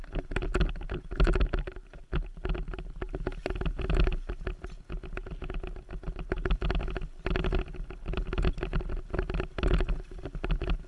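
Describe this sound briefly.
Dryland mushing rig rolling fast over a rough dirt forest track, heard from a helmet camera: a continuous irregular rattle and clatter of wheels and frame over the bumps, over a low rumble and a steady faint hum.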